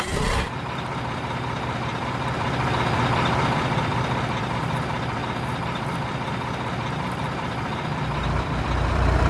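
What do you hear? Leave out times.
Heavy diesel truck engine sound.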